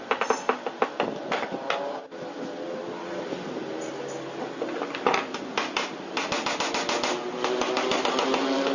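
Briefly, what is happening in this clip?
Metal clinks, taps and knocks of a starter motor being taken apart by hand, its parts and hand tools set down on a wooden bench, scattered throughout.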